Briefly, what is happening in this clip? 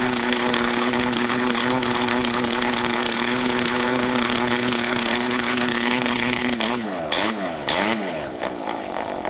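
PAW 40 model diesel engine with a 12x5 propeller, running steadily at high speed.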